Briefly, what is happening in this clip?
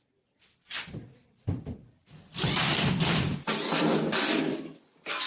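Wooden knocks as a plywood strip is set against the panel.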